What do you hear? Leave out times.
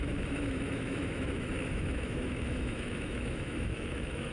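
Wind buffeting the microphone of a mountain bike's camera while riding on asphalt, with the hum of the tyres on the road that slowly drops in pitch as the bike slows.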